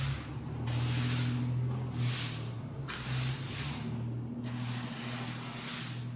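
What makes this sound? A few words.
broom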